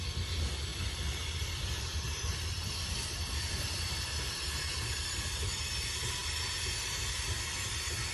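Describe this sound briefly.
Coal train hopper cars rolling past on the track.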